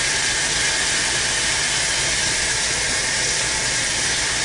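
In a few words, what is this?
hiss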